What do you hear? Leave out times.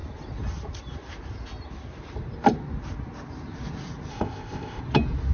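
A ratchet wrench and sockets working the bolts of a car's front brake caliper: scattered metal clicks and clinks.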